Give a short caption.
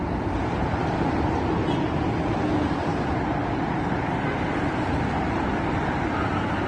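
Dense road traffic passing close by on a multi-lane road: a steady rush of car engines and tyre noise.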